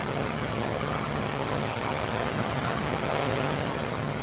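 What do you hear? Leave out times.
Engine of the heavy equipment filling the baskets runs steadily.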